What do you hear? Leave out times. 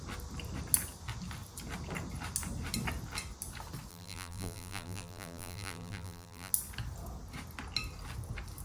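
A person chewing food close to the microphone.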